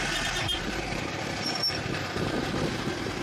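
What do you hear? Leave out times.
Motorcycle running at riding speed, its engine and road noise mixed with wind rushing over the microphone.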